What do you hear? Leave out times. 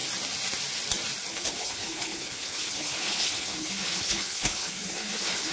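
Grated carrot and shredded cabbage sizzling in hot oil in a kadhai.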